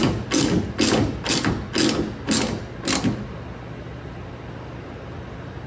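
Hand ratchet clicking in short back-and-forth strokes, about two a second, as it drives a self-tapping screw into the plastic of a tail-light mount. The clicking stops about three seconds in, once the screw is snug.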